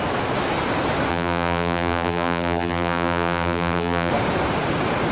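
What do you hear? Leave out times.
Waterfall and rushing water.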